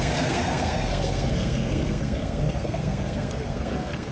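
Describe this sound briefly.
A motor vehicle driving through deep floodwater: a low engine rumble under loud rushing and splashing water.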